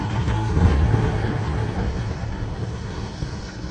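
Caterpillar 259D compact track loader's four-cylinder diesel engine running steadily at a low, idle-like speed, a little louder about a second in.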